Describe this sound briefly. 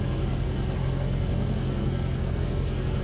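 Outrigger fishing boat's engine running steadily at a constant low, throbbing pitch while the boat trolls, with no change in speed.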